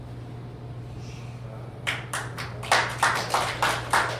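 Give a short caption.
Carom billiard balls clicking.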